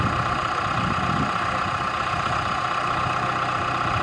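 Kubota M6040SU tractor's diesel engine idling steadily.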